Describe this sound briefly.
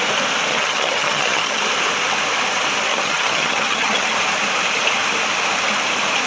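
Steady rushing of creek water over rocks, an even unbroken rush.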